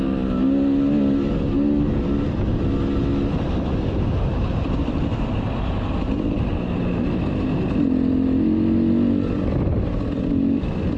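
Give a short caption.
Enduro dirt bike engine under way on a dirt track, its pitch rising and falling with throttle and gear changes, heard from the rider's own bike.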